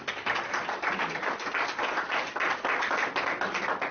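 Audience applauding with a dense run of hand claps.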